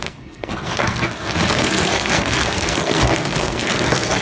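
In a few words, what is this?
packing paper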